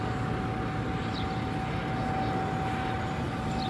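Distant small single-engine airplane droning steadily as it circles back, with a few short high chirps over it.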